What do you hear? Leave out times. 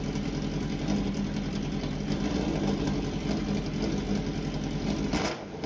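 Suzuki GSX-R1000 inline-four motorcycle engine, on its first start-up in a lawn mower chassis, running steadily.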